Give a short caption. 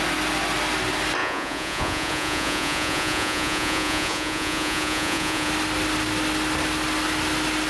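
Sawmill log band saw running with a steady hum while it saws a cinnamon (nikkei) log on the carriage.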